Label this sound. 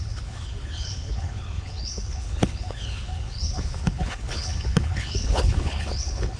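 bird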